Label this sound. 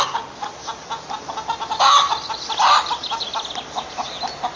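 chicken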